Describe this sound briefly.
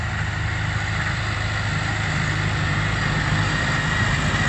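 Kubota MU5501 tractor's diesel engine running steadily under load while its rear rotary tiller churns dry paddy soil.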